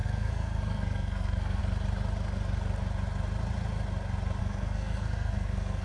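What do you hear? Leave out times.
Lifted off-road 4x4 pickup's engine running steadily under load as it crawls up a steep bank.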